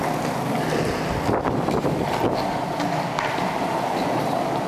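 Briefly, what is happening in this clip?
Longboard wheels rolling over a concrete floor, a steady rumble that swells and eases, with wind on the microphone.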